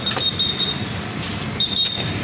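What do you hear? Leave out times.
An electric-motor-driven sweet-lime (mosambi) juice crusher running.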